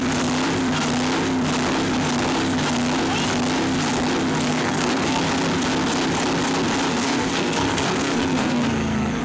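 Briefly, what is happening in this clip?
1999 Ford F-150's engine revved hard and held at high revs, very loud.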